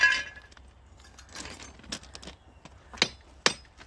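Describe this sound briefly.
Small hand hammer striking steel at a rail joint: a few light knocks.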